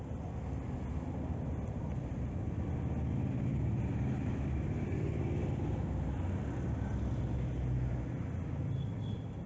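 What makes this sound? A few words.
traffic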